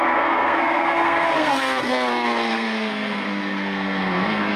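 A rally car's engine passing at speed. It holds a steady high pitch, then drops sharply about two seconds in and keeps falling as the car draws away.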